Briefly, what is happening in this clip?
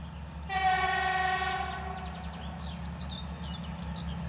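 2TE10U diesel locomotive approaching, its two-stroke 10D100 diesel engines giving a steady low rumble.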